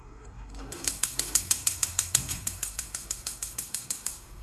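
Rapid, even clicking, about seven clicks a second, starting about a second in and stopping suddenly after some three and a half seconds.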